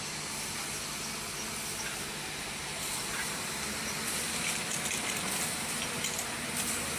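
Steady machinery noise: a low hum under a hiss, with a few sharp clicks and taps from about four seconds in.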